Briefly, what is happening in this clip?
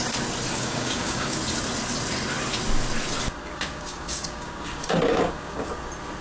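Water running from a tap, with a few small clicks.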